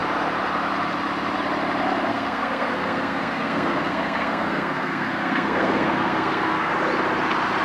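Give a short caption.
LET Z-37 Čmelák agricultural aircraft's nine-cylinder radial engine running as it flies past.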